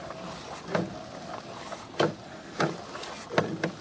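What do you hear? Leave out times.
Sewer inspection camera and its push cable being pulled back through the line.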